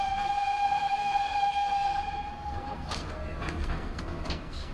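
Train whistle sounded by the driver from a GWR auto-trailer's cab: one steady blast held for about three seconds that cuts off sharply, over the low rumble of the train running. After it come a few clicks and knocks from the running gear.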